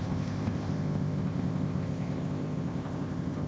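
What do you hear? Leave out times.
Hukkelburg workboat running at high speed: its engines give a steady, loud drone over the rushing hiss of its hull and wake.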